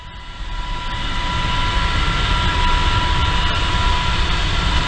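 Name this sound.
machine gun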